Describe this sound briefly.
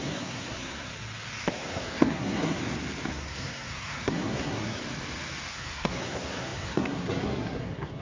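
Aerial fireworks volley: shells launching and bursting overhead, a continuous dense crackle broken by many sharp bangs.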